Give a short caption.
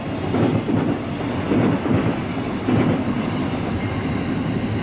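A freight train of coal hopper wagons rolling past.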